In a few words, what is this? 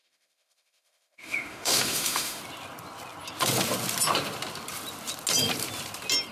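sword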